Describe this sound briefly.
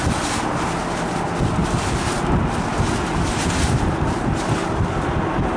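Wind buffeting the camera microphone: a steady, uneven low rumble with a hiss over it.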